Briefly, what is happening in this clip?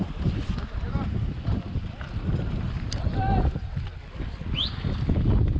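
Wind buffeting the camera microphone.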